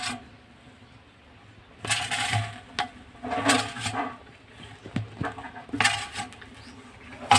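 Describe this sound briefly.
A small mouse scrabbling and jumping inside a round container: short bursts of claws scratching and scuffling against the walls and floor, several times with quieter gaps between.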